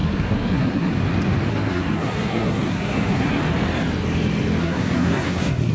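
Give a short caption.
Road traffic noise.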